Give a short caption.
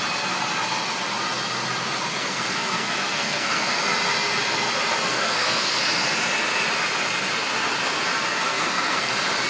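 Model railway trains running on track: a steady whirring from the small electric locomotive motors and the running of wagon wheels on the rails, with a faint high whine that drifts slightly in pitch.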